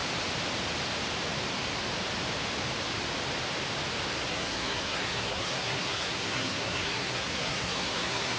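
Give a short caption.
A steady, even rushing hiss.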